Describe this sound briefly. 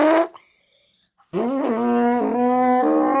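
A boy imitates a motorcycle with his mouth, forcing air out past his top lip pressed over the bottom one to make a buzzing engine sound.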